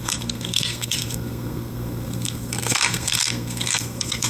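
Clear plastic coin sleeves crinkling and clicking as coins are handled, in scattered short crackles, a few in the first second and a busy run in the second half.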